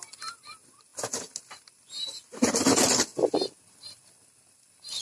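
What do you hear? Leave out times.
Domestic pigeons feeding close by: light scuffling and pecking.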